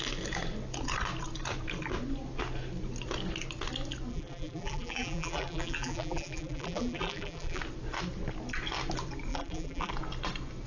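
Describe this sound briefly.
Close-miked chewing and biting of chocolate-dipped strawberries: a dense run of quick wet clicks and crunches, over a faint steady hum.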